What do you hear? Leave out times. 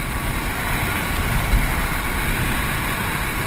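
Steady low wind rumble buffeting a GoPro HD Hero 960's microphone while it hangs high in the air under a parasail.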